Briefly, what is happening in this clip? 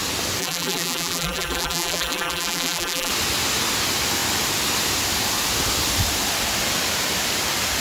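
Waterfall running with little water.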